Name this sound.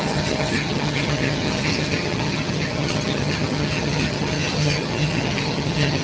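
freight train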